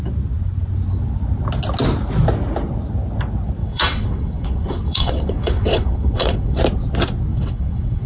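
Small glass ink bottles and their dropper and screw cap being handled on a table: a sharp clink about one and a half seconds in, a louder one about three and a half seconds in, then a quick run of lighter clicks and taps.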